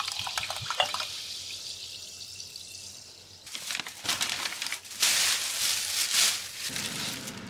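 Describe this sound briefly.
A sparkling-water bottle cap twisted open with a sharp crack.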